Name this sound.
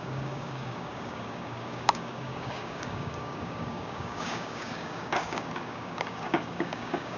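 handling noise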